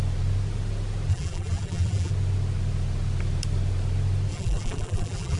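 Engine of a Nissan vehicle idling steadily, heard inside the cab as a low hum. A single sharp click comes a little past halfway.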